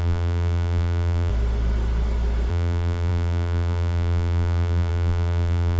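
Steady low hum with an even hiss over it, unchanging throughout: constant background machine or room noise.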